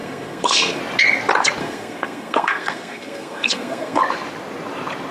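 Tennis ball being struck back and forth with rackets and bouncing on a hard court during a baseline rally: a string of sharp pops roughly every half second to a second.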